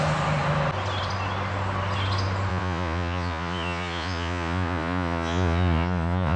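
Steady low motor hum, the loudest sound, with faint short bird chirps recurring every second or so above it.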